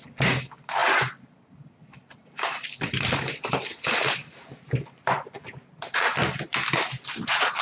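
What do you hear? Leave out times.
Wrappers of Upper Deck hockey card packs being torn open and crinkled by hand, in irregular crackling bursts with short pauses between them.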